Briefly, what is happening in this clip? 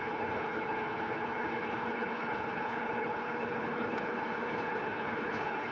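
1970 Asquith portable radial drilling machine's electric drive and gearing running with a steady mechanical hum.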